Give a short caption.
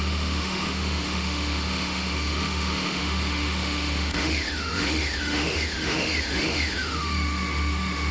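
Triumph Street Triple's inline three-cylinder engine idling.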